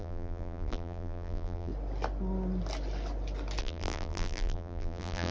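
Crinkling of a foil blind-box wrapper and small clicks of cardboard figurine boxes being handled, with the rustle heaviest near the end, over a steady air-conditioner hum.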